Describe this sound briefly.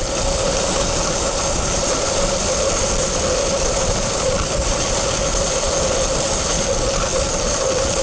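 Dog sled runners sliding over packed snow.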